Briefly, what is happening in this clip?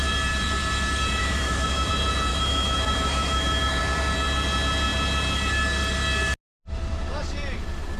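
Helicopter cabin noise.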